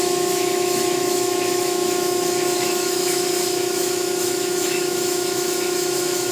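Automatic car wash heard from inside the car: water spray and cloth brush strips washing over the car body, with a steady pitched mechanical hum from the wash machinery.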